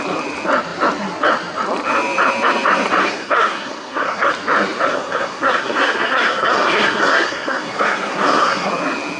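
Long-tailed macaques calling in a rapid series of short calls, several a second, loudest around the middle.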